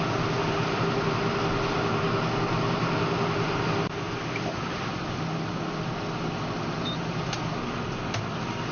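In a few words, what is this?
tractor engine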